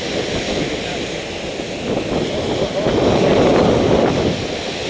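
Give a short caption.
Surf washing onto a beach.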